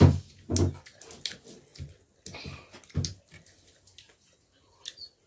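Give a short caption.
A child eating by hand from a plate: small clicks and mouth sounds of fingers, food and chewing, with a few sharper knocks of handling the plate.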